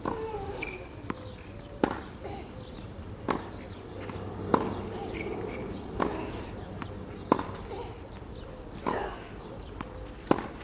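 Tennis rally: a racket strikes the ball about every second and a half, seven hits in a row, with fainter clicks of the ball bouncing on the court in between.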